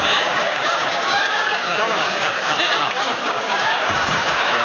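Studio audience laughing together, a steady, continuous wash of many voices.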